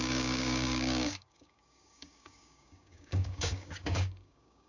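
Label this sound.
cordless drill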